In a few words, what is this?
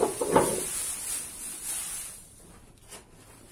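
hay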